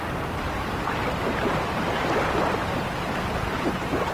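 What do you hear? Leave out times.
Small sea waves washing and water splashing in the shallows, over a steady rush of wind on the microphone.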